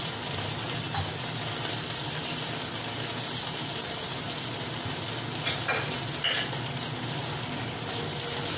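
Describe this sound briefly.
Food frying in a nonstick frying pan, sizzling steadily.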